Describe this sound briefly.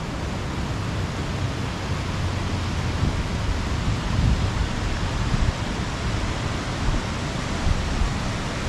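Wind buffeting the microphone on a moving motorcycle.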